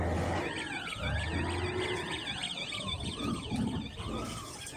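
Siren wails with slow rising and falling pitch, joined about a second in by a fast warbling tone that lasts about three seconds, over a steady low rumble.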